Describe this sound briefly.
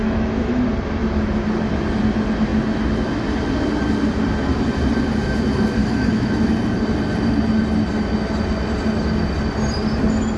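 ČD Class 471 CityElefant double-deck electric multiple unit running along the platform track. Its wheels on the rails make a steady rumble, with a low hum and faint high whining tones over it.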